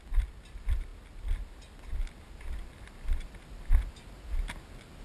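Footsteps of a hiker walking on sand and gravel, about two steps a second, each a low thump with a little crunch.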